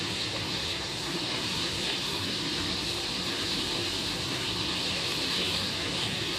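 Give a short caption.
John Deere 7930 tractor's six-cylinder diesel engine working steadily under load as it pulls a six-furrow plough through the soil.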